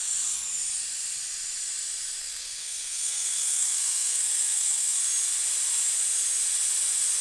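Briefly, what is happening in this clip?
High-speed dental handpiece with water spray.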